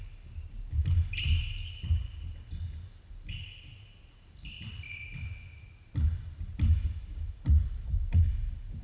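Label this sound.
basketball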